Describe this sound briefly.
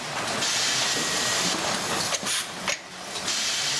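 Automatic box labelling machine and conveyor running.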